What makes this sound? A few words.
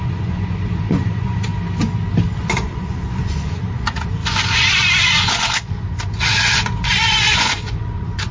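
cordless driver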